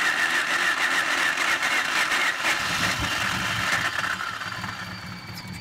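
Starter motor whining as it cranks a freshly head-swapped Honda Civic four-cylinder. The engine catches about two and a half seconds in and keeps running: its first start after the head swap.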